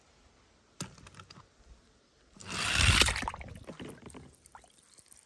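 A toy car knocks once onto a plastic slide, then about two seconds in splashes into a small pool of water full of plastic balls, the water sloshing briefly as it settles.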